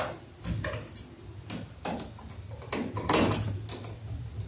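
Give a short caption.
Irregular sharp clicks and light clatter of hands and a hand tool working stiff electrical wires into a plastic electrical box, pushing and bending the ground wire into place.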